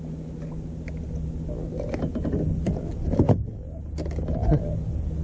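Steady low hum of a boat motor, with scattered clicks and knocks from a blue catfish being unhooked and handled at the bow, mostly in the second half.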